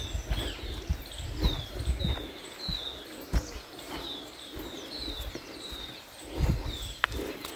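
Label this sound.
bird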